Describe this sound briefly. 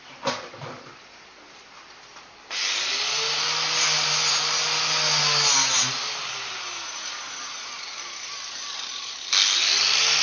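A handheld electric power tool held against a steel ammo box, running in two long spells, its motor pitch sagging and rising as it is pressed and eased.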